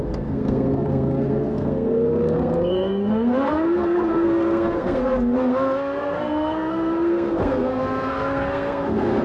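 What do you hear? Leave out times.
Lamborghini Gallardo Super Trofeo Stradale's V10 heard from inside the cabin through a straight-through race exhaust with no catalytic converters, accelerating hard. The engine's pitch climbs and drops back at each upshift several times.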